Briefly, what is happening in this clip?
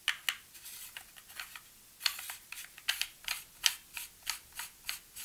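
Aluminium lightsaber pommel being screwed onto the hilt by hand: a couple of metal clicks.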